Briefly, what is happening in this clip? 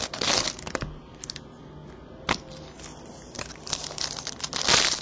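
Foil wrapper of a 2015 Certified football card pack being crinkled and torn open by hand, in bursts of crackling rustle with quieter stretches between.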